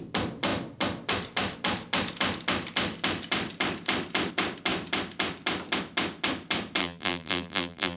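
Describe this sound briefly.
A copper boat nail being hammered through the planking into a wooden rib, with a heavy cordless drill held against the rib as a backing weight.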